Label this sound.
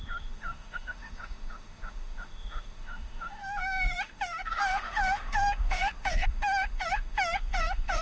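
wild turkey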